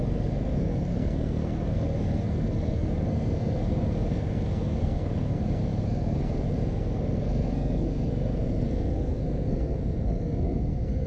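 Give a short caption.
2014 Honda CRF250L's single-cylinder four-stroke engine running under way.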